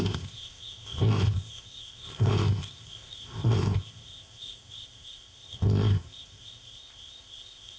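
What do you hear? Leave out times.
Male lion roaring at night.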